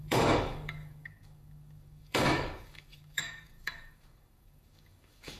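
Hammer striking a pin punch to drive a taper pin out of a cast-iron lathe apron: two hard blows about two seconds apart, then three lighter taps.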